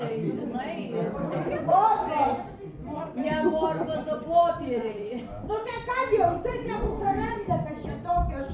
Lithuania, Sudeikiai, drunken christmas people
some drunken santa with drunken hare in drunken crowd
27 December